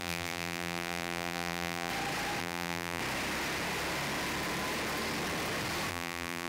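Indoor go-kart's engine running at speed, heard from a camera mounted on the kart: loud and continuous, its pitch wandering slightly with throttle.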